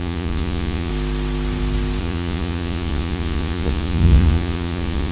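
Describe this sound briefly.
Steady electrical hum made of several fixed low tones.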